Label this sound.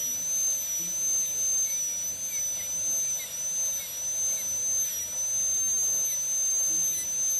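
dental drill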